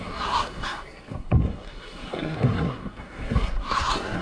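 Knocks and low rumble of a small open fishing boat on the water, with a sharp knock about one and a half seconds in and another near the end.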